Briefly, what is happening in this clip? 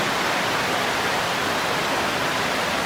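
Heavy rain falling steadily, an even hiss.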